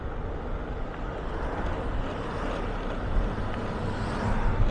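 Wind buffeting the microphone on a moving motorbike, over a steady low rumble of engine and road noise.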